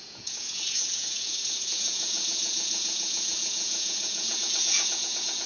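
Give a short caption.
Rear e-bike hub motor spinning under its own power with a faint steady hum.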